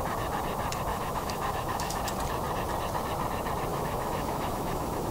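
A golden retriever panting steadily with its mouth open and tongue out.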